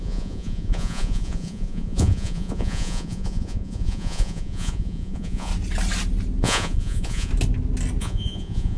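Steady low drone of a car ferry's engines and machinery heard inside a cabin, with a dull thump about one and a half seconds in and a sharp knock near the end.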